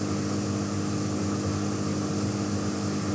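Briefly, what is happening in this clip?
Steady electrical hum with a few constant low tones under an even hiss, the background noise of the recording setup.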